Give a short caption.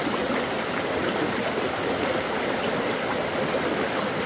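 Flowing water rushing steadily.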